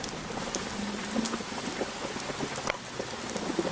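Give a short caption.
Gritty crackling and rustling of potting soil as a small cactus's root ball is worked out of its pot and set into the planter's soil.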